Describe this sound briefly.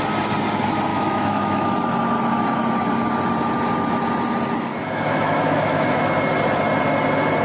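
Wheat thresher running at full speed, driven by an Al-Ghazi (Fiat 480) diesel tractor through its PTO shaft while bundles of wheat are fed in.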